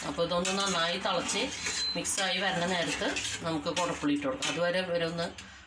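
A metal spatula clinks and scrapes against a stainless steel pot as a fish curry is stirred, a few sharp clinks at irregular moments under a woman's talking.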